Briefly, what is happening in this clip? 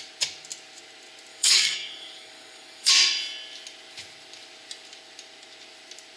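Steel drum-brake return springs and a brake spring tool being worked onto the shoes' anchor pin: two sharp metallic clanks, each ringing out briefly.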